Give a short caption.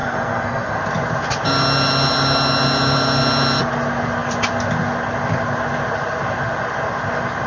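CNC router being set up to zero its bit with a touch plate: a steady machine hum.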